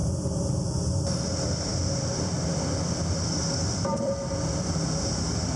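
Steady, loud mechanical drone of a giant hydraulic forging press's machinery running, with a brief high tone about four seconds in.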